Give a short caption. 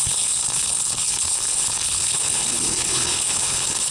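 MIG welding arc from a 5 kg MIG 215 welder laying one long continuous bead on 6 mm steel plate.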